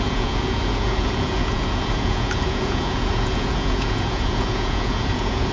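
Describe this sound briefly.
Steady noise of a sauce simmering in a stainless steel frying pan on an induction cooktop.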